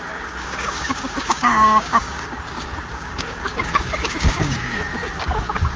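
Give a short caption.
A flock of chickens and roosters clucking as they feed.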